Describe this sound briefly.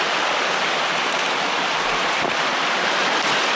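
A steady rushing hiss, with scattered short clinks and knocks from a steel chain handrail and hands on rock.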